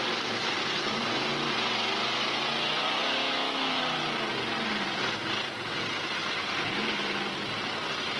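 Demolition derby car engines revving hard, their pitch rising and falling again and again, over a dense wash of noise.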